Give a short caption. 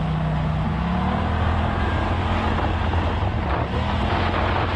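Side-by-side UTV engine running while driving on a trail, with wind noise on the microphone.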